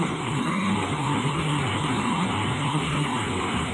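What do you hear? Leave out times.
Yanmar YH700 rice combine harvester running steadily while it cuts standing rice: a constant, loud drone of its diesel engine and threshing machinery.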